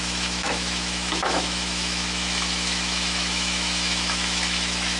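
Olive oil and chopped onion sizzling steadily in a pot, with two sharp knocks about a second in from a chef's knife smashing a garlic clove on a cutting board.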